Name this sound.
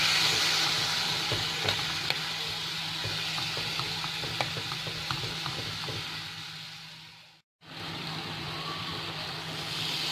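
frying food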